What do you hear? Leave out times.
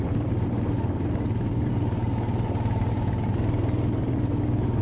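Four-wheeler ATV engine running steadily while riding along a dirt trail: a constant low drone with a fainter whine that rises and falls a little now and then.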